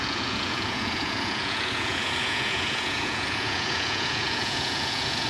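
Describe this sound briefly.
Home-made waste-oil furnace running at full fire: a steady roar of the forced-air burner flame and its electric air blower.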